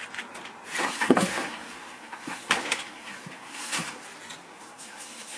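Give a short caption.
Large painted canvases being handled and swapped by hand: irregular knocks, bumps and scrapes as one canvas is lifted away and the next is set in place, with some rustling.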